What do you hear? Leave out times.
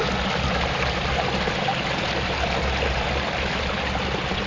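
Water from a small pondless waterfall running and splashing down a short rock-lined stream: a steady rush of falling water.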